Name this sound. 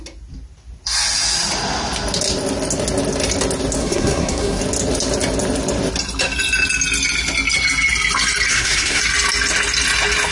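water pouring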